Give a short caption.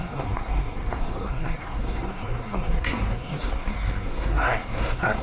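Close mouth sounds of someone chewing a mouthful of rice and fried fish.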